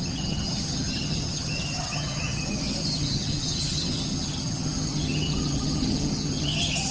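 Steady high-pitched drone of crickets, with short bird chirps scattered through it.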